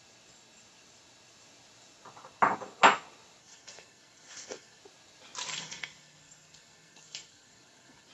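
Mostly quiet kitchen with light handling of dishes and food: two sharp knocks about two and a half seconds in, then a brief soft clatter a little after the middle as cut carrots and potatoes go into the mixing bowl.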